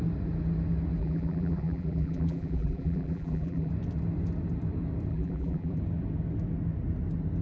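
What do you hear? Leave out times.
Steady low road and engine noise of a car at highway speed, heard from inside the cabin.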